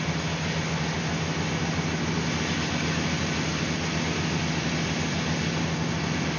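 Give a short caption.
Sawmill machinery running steadily, with a constant low hum over a hiss.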